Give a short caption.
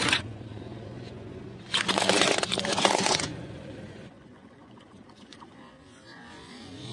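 Car tyre rolling over hollow plastic toy crocodiles: the plastic cracks and crunches in a quick run of sharp cracks.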